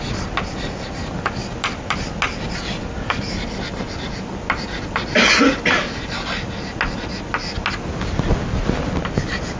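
Chalk writing on a blackboard: a faint run of irregular taps and short scratches as the chalk strikes and drags across the board. A brief cough-like sound comes about halfway through.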